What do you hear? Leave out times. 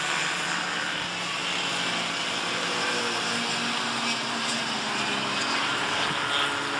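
Several cadet go-karts' small two-stroke engines buzzing at racing revs, their pitches overlapping and rising and falling as the karts accelerate, brake and pass along the circuit.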